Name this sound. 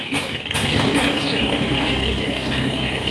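excavator engine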